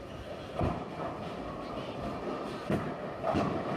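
Bowling alley din: bowling balls rolling down the wooden lanes with a steady rumble, broken by sharp knocks about a second in and again around three and three and a half seconds.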